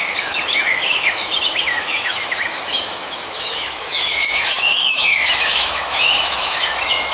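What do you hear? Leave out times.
Mixed birdsong from several birds, many quick chirps and whistled phrases overlapping.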